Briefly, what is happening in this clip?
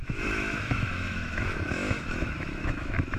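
Dirt bike engine revving up and down as the rider races across rough off-road ground, with its pitch rising and falling again and again as it shifts gears. Sharp knocks and rattles come from the bike as it hits bumps.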